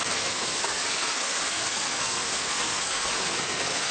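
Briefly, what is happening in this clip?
Freefall wind rushing over a helmet-mounted camera's microphone: a steady, loud rush of noise with no let-up.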